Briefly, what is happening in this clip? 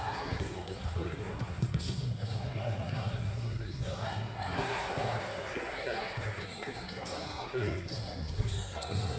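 Basketball game in a gym: a ball bouncing on the hardwood and knocks of play, with indistinct shouting and chatter from players and bench, echoing in the large hall.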